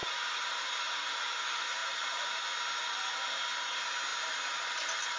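A steady, even hiss with no low sounds in it, which starts abruptly and holds level throughout, with a couple of faint ticks about four and a half seconds in.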